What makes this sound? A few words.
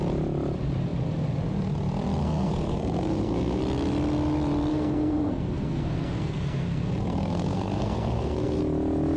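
pit bike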